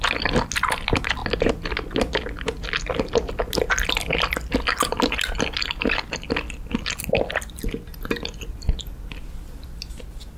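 Close-miked mouth chewing soft jelly: a dense run of wet, squelching and clicking chews that thins out near the end, with a single sharp click about eight and a half seconds in.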